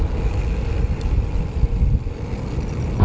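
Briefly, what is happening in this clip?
Wind rushing over the microphone of a camera mounted on a moving bicycle, mixed with road and traffic noise.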